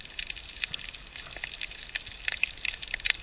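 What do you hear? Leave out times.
Underwater sound through a camera's waterproof housing.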